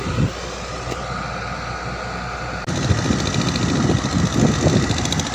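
A steady low mechanical hum, joined about three seconds in by a louder, uneven rumble.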